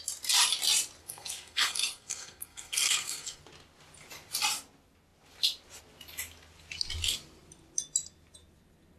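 Small metal mixer fittings clinking and a plastic parts bag rustling as they are handled: a quick run of clinks and rustles for about five seconds, then a few scattered clicks.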